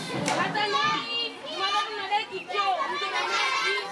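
Many children's voices talking and calling out at once, an overlapping hubbub of schoolchildren with no single voice standing out.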